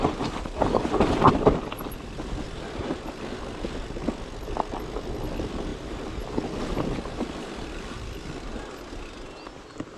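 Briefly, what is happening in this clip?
Loaded bikepacking bike clattering over rough, rocky trail.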